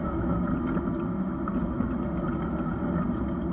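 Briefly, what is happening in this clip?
Rally-prepared Škoda Felicia heard from inside the cabin, its engine running hard as it drives over a rough dirt track.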